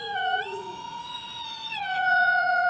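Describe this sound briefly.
Wolves howling: long, held howls that break and drop in pitch.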